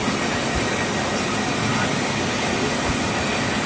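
Geminis CNC turret lathe turning a steel train axle: a steady machining noise from the spinning shaft and cutting tool, with a faint thin steady whine.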